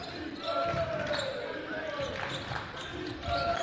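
Basketball bouncing on a hardwood court during a stoppage in play, with faint voices in the gym.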